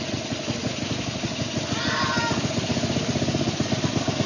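A small engine idling steadily with a fast, even putter.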